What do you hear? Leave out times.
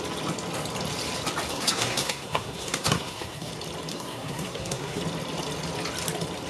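Bathtub faucet running steadily into shallow water in the tub, with a few short splashes as a cat slaps at the water.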